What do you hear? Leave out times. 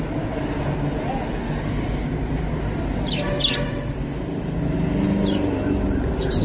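Lovebirds giving a few short, high chirps while being moved from a cardboard box into a wire cage.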